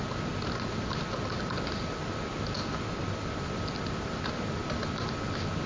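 Typing on a computer keyboard: irregular, scattered keystroke clicks, one a little louder about two and a half seconds in.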